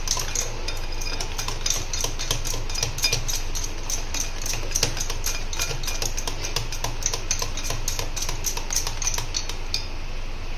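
Wire whisk beating batter in a glass bowl, its wires clicking against the glass several times a second in a quick, even rhythm. The clicking thins out near the end.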